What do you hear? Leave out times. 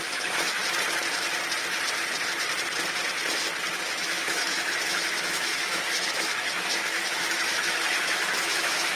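Park railway train running on its track: a steady rolling noise with many small clicks and a faint engine hum underneath.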